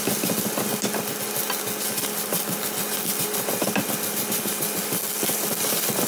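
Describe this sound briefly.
Slotted wooden spatula stirring baby spinach, onions and mushrooms in a nonstick frying pan as the spinach wilts down: faint scraping and light tapping over a soft sizzle.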